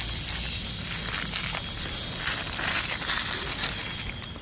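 Used plastic sachets and wrappers crinkling in a hand as they are picked up off the ground: a run of irregular crackles.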